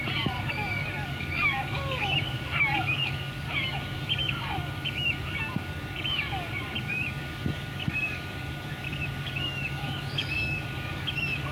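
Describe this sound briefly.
A flock of birds calling.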